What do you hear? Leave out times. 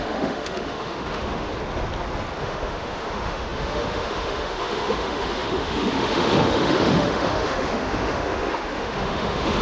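Small sea waves breaking and washing up over a rocky shore.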